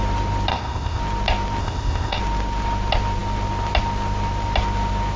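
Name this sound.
clock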